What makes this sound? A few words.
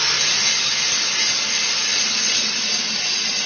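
grinder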